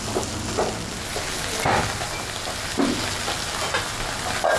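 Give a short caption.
Chicken and wide rice noodles sizzling in a steel wok over a high flame, with a metal ladle scraping and knocking against the wok at irregular intervals as the food is stir-fried.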